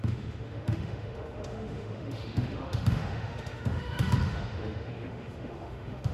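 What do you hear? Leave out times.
Indoor volleyball play echoing in a sports hall: the ball struck and hitting the floor.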